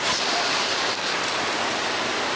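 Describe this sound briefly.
Steady city street noise: an even rushing hiss of traffic.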